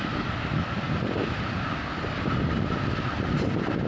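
Wind buffeting the microphone in uneven low gusts, over the faint steady running of a distant diesel locomotive approaching with an empty freight train.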